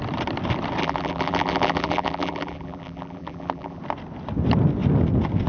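Wind buffeting the microphone of a camera on a weather-balloon payload in flight, with irregular clicks and knocks from the swinging payload. The low rumble of wind eases in the middle and swells again near the end.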